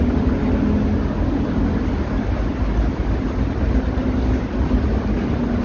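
Steady outdoor background rumble with a faint, even hum, without any distinct events.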